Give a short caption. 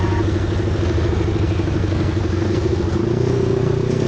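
Honda Tiger's single-cylinder four-stroke engine running at steady low revs as the bike creeps through traffic, heard from the rider's seat.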